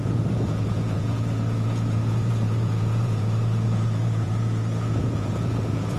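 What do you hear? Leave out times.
Tractor-driven threshing machine running steadily while it threshes cumin, a deep even hum with a faint steady higher whine above it.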